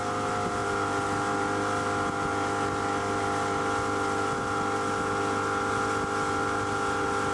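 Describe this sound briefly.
Motorboat's outboard motor running steadily at towing speed, its pitch shifting slightly a few times, over a steady rush of wind and water.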